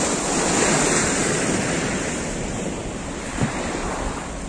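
Small sea waves breaking and washing up a pebble shore, a steady surf noise that swells about half a second in and slowly eases off.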